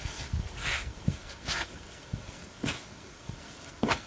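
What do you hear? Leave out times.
Hands kneading bread dough on a floured plastic board: faint pressing and rubbing, with several soft thumps as the dough is pushed down and folded.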